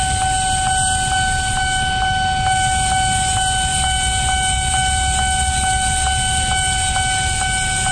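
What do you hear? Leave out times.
Freight train of tank and container wagons rumbling past a level crossing. Over the rumble, the crossing's warning signal sounds one steady, unbroken tone.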